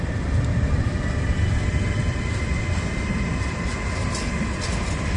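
Freight train of intermodal pocket wagons carrying semi-trailers rolling past close by: a steady low rumble of wheels on the rails, with a faint high steady tone running through it.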